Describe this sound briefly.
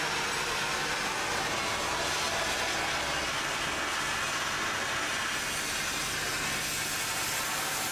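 Oxy-fuel gas cutting torch burning with a loud, steady rushing hiss as its flame is adjusted from a yellow fuel-only flame to a blue cutting flame.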